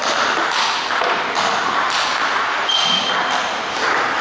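Table tennis balls clicking against tables and bats in irregular rallies, echoing in a sports hall. A short high squeak about two and a half seconds in.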